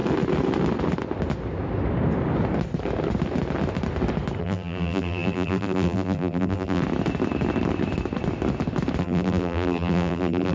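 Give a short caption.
A fireworks display.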